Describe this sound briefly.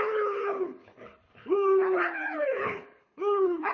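Huskies howling on cue in a series of long 'woo' calls.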